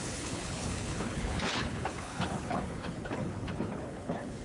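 Tkt48 steam tank locomotive moving slowly past at close range, steam hissing loudly, followed from under two seconds in by a string of short, irregular knocks.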